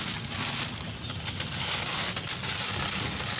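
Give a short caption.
Thin plastic bag crinkling and rustling as it is handled, in uneven patches.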